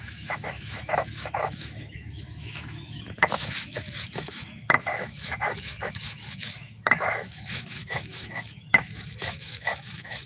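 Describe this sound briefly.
A kitchen knife cuts raw beef on a plastic chopping board in a run of sharp taps and knocks.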